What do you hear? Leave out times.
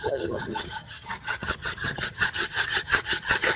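Bow drill: a wooden spindle grinding in a dry wooden hearth board, rasping with each pull of the bow in a fast, even rhythm. The hearth is already smoking as the friction builds toward an ember.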